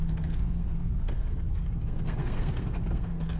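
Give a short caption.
Inside the cabin of a Suzuki Grand Vitara driving over a rough dirt track: a steady low engine and road drone, with frequent small knocks and rattles as the SUV rides over the bumps.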